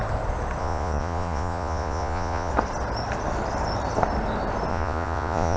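Outdoor ambience: a steady low rumble with faint, high, short chirps scattered throughout, and a couple of light taps near the middle.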